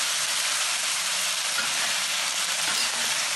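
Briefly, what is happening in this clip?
Cow tongue stir-frying in a stainless steel wok: a steady sizzle.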